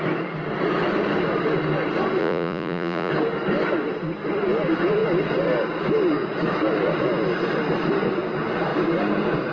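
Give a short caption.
Shortwave AM broadcast of Rádio Nacional da Amazônia on 6180 kHz, played through a Toshiba RP-2000F receiver's speaker. A voice comes through under a steady hiss of static, and the sound is thin, with little bass and little treble.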